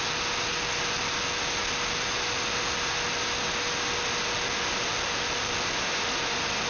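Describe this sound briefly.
ALIGN T-Rex 500 DFC electric RC helicopter in flight, heard from its own onboard camera: a steady whine from the motor and drive gears at a few fixed pitches, over a loud hiss of rotor wash and wind.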